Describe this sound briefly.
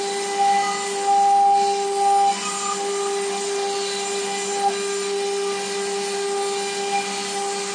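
Water-cooled stone CNC router spindle running while its cutter carves grooves into a stone slab: a steady whine over grinding noise, with a few brief louder swells.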